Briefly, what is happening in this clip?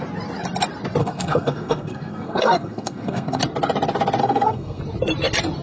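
Steel gearbox parts clinking as a heavy ring gear is handled and lowered onto a planetary gear set.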